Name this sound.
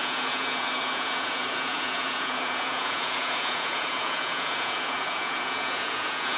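CNC mill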